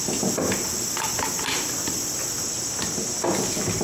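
Small clicks and light knocks of metal parts and a wooden rifle stock being handled, as the tight magazine assembly of a Beaumont 1871/88 rifle is pushed loose by hand, over a steady high-pitched hiss.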